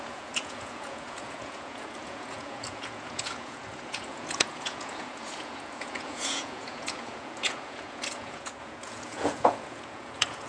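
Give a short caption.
Two people eating pork hock kare-kare and rice with their hands, close to the microphone: chewing and lip smacks heard as scattered sharp clicks.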